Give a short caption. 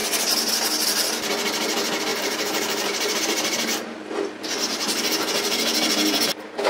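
Hand sanding of old ceiling fan metal parts: abrasive rubbed quickly back and forth on the steel motor cover and fittings, a steady scratchy rasp broken by a few short pauses.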